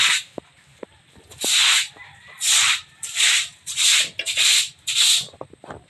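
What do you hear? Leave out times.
A brush scrubbing a wet concrete floor in quick back-and-forth scraping strokes, about eight of them.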